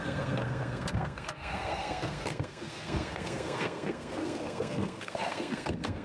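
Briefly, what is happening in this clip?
A vehicle driving over a rough track: the engine runs steadily under repeated knocks and rattles from bumps.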